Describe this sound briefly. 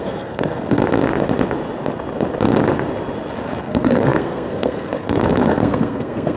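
Fireworks display.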